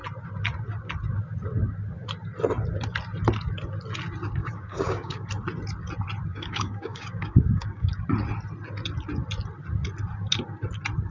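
Close-up eating sounds of mutton curry and rice eaten by hand: many quick, irregular wet chewing and lip-smacking clicks, with fingers working food on steel plates, over a steady low hum.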